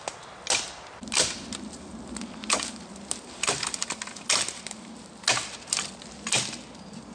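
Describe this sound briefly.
Dry dead spruce wood being broken up for firewood.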